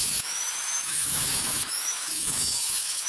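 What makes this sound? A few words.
angle grinder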